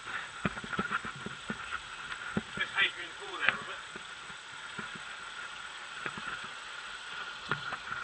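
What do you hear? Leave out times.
A bicycle rolling along a rough tarmac lane, heard from a camera on the bike: irregular clicks and knocks of the bike and mount rattling over the road surface over a steady hiss, with a faint steady high whine.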